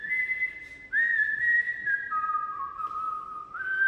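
A person whistling a slow tune through pursed lips: long held notes that step down in pitch in the middle and climb back up near the end.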